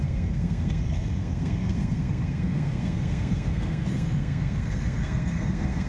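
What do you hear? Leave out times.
Passenger coaches of an intercity express train rolling past as it pulls into a station: a steady, continuous rumble of steel wheels on the rails.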